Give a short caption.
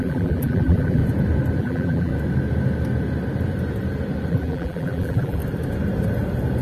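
Cabin noise of a Hyundai i40 1.6 diesel on the move: a steady low engine drone mixed with tyre and road noise.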